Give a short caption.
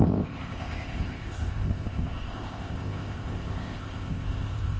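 Tank's engine running: a steady low rumble with mechanical noise, heard from on top of the hull.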